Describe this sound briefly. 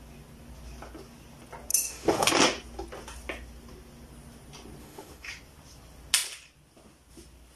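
Hand work on a washer-dryer's aluminium heater duct.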